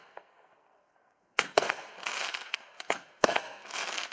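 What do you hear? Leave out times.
Winda Strong Man 16-shot consumer fireworks cake firing: a string of sharp bangs, each shell bursting into a fading crackle.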